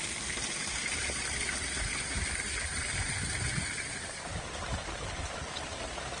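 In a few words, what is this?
running water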